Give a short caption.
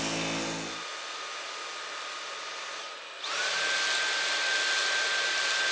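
Dyson V7 Advanced cordless stick vacuum running with its motorised cleaner head on carpet: a steady high whine.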